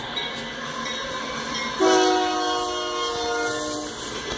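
Freight locomotive's multi-chime air horn sounding one blast of about two seconds, starting abruptly about two seconds in, as a grade-crossing warning. Under it is the steady rumble of the passing freight train.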